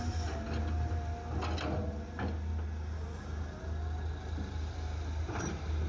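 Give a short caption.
Caterpillar hydraulic excavator working. Its diesel engine runs steadily with a low hum, a faint steady whine comes and goes, and about five sharp metallic clanks ring out.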